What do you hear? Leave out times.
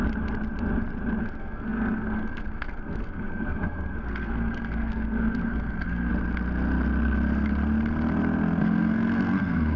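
Cagiva W16's single-cylinder four-stroke engine running under way at road speed, with rumbling wind noise on the microphone.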